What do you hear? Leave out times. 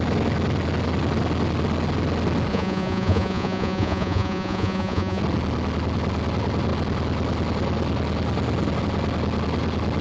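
Cessna 150M's four-cylinder engine and propeller running steadily at low taxiing power, heard inside the small cabin.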